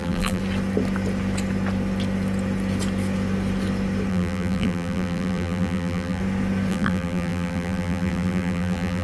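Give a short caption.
A steady low mechanical hum runs throughout, with a few faint, scattered clicks and scrapes of a plastic spoon scooping sticky rice out of a bamboo tube.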